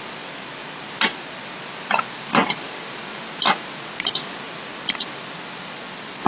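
Computer mouse clicking: sharp single clicks and several quick pairs of clicks, against a very quiet background.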